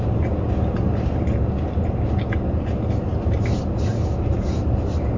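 Steady low rumble inside a car's cabin, with faint scattered clicks of a person chewing food, most of them in the second half.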